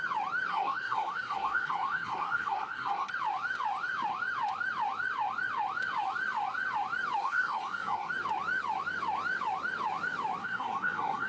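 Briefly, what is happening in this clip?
Emergency-vehicle siren sounding from inside the responding vehicle's cabin.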